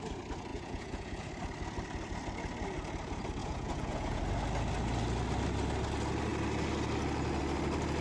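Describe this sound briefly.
New Holland Ghazi tractor's diesel engine running just after starting, idling with a fast, even beat.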